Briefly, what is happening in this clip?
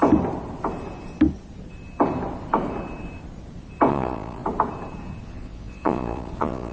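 A run of light, irregular knocks and clicks, about fifteen of them, each with a short ringing tail. Under them a faint high tone repeats in short, evenly spaced chirps.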